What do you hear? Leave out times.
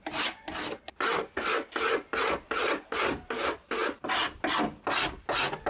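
Hand-worked abrasive strokes on old painted wooden facade boards.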